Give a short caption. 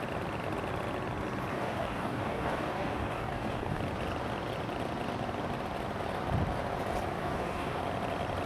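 Radio-controlled model tug boat's motor running steadily as the boat cruises, a steady hum with a rushing background.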